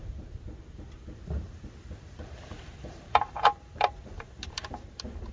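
Metal clinks of a 15 mm socket on a 3/8-inch ratchet being fitted onto a car's oil-pan drain plug, with a short ringing clink about three and a half seconds in, followed by a few sharp ratchet ticks.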